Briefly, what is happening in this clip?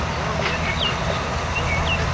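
Outdoor background noise with irregular gusts of wind rumbling on the microphone.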